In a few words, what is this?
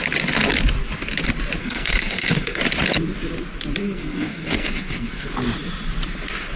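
rustling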